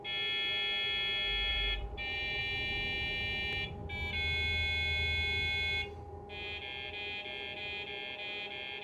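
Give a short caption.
IBM PS/2 Model 25-286's built-in PC speaker playing a buzzy beeped tune at start-up. It holds four long notes.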